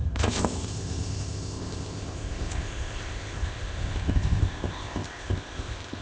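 Car driving along, a steady low rumble of engine and road. A few knocks and rattles come in from about three and a half seconds in, and the rumble drops off as the car slows.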